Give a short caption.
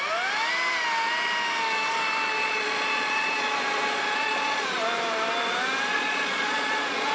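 Battery-powered electric chainsaw.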